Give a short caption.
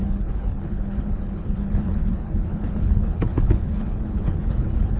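Steady low rumble of a bicycle riding along a road: wind on the handlebar-mounted microphone and tyres on the tarmac.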